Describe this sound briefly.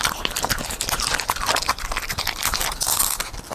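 A corgi chewing and crunching hand-fed horse mackerel.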